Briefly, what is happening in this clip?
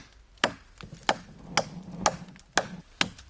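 A blade hacking into a krathin (white leadtree) trunk.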